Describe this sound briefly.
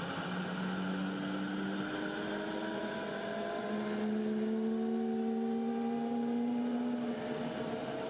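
Turbomeca Astazou turboshaft engine of an SA 341 Gazelle helicopter spooling up during start-up: a loud, steady turbine rush with a high whine that rises steadily in pitch.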